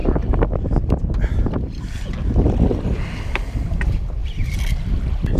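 Wind buffeting the microphone on an open boat: a steady low rumble throughout.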